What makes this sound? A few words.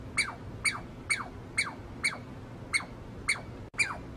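squirrel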